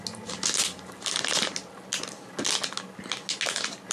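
Takeaway biscuit-bar wrapper crinkling as it is handled and folded, in a run of irregular sharp crackles.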